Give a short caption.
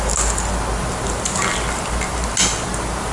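Wet instant noodles being lifted out of a stainless steel bowl of water with chopsticks and a strainer ladle: faint dripping and squishing, with a few light clicks.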